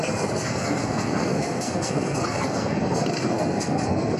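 Wheels of loaded freight wagons rolling past on the rails as the tail of the train goes by, with wind buffeting the microphone.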